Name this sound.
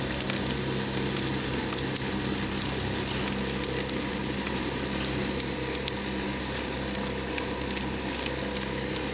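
electric fan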